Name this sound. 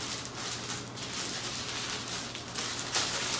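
plastic bag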